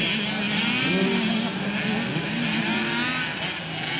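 Several dirt bike engines racing together, their overlapping notes rising and falling in pitch as the riders open and close the throttle.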